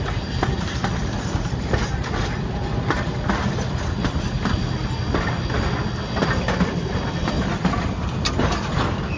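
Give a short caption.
Durango & Silverton narrow-gauge passenger cars rolling slowly past, a steady rumble with wheels clicking and clanking over the rail joints.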